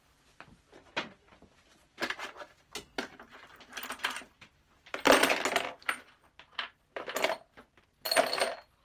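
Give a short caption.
Small metal parts clinking and clattering as they are gathered up and dropped into a clear plastic tub.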